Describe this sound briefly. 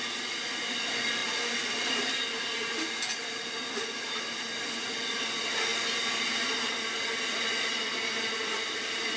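Loaded CBH grain hopper wagons of a long freight train rolling steadily past at speed. The wheels keep up a continuous squeal.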